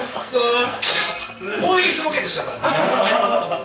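Plates and utensils clinking on a restaurant table as meat is served, amid men's talk and chuckling, with a cluster of sharp clinks about a second in.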